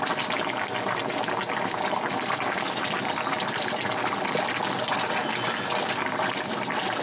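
Pot of leafy greens boiling over an open wood fire: steady bubbling with a dense patter of small crackling pops.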